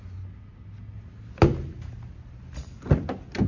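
A 2016 Ram 3500 crew cab pickup's door being opened by its handle: one sharp latch clunk a little under halfway in, then a few lighter knocks as the door swings open.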